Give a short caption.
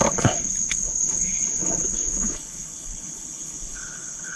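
Steady high-pitched chirring of insects.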